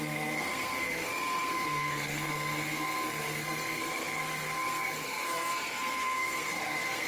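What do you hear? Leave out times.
Lupe Pure cordless stick vacuum running as it is pushed across carpet: a steady motor whine over the rush of airflow.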